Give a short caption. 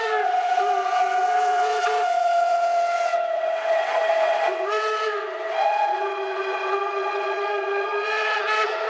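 Several steam locomotive whistles blowing at once in one long overlapping chord of different pitches over a steady hiss of steam. Individual whistles cut out and others join in, shifting the chord a few times.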